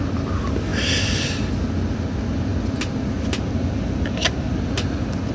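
Steady low room hum, with a short soft rustle about a second in and a few faint ticks later as a stack of glossy trading cards is handled and the top card moved aside.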